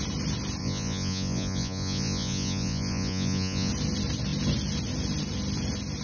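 Cauliflower and vegetables sizzling steadily in oil in a frying pan: a constant hiss with a faint low hum underneath.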